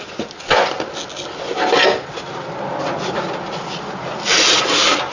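Rubbing and scraping handling noises: a sharp click about half a second in, then a short scrape and two longer scraping bursts near the end.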